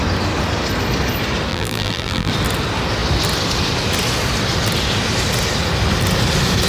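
Diesel locomotive 4501 approaching at the head of a heritage train, its engine a low steady rumble that grows slowly louder as it nears.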